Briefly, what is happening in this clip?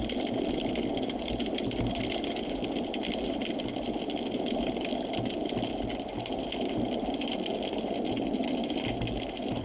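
Underwater noise heard through a camera's waterproof housing: a steady muffled hiss and rumble, broken by irregular low knocks and scattered sharp clicks.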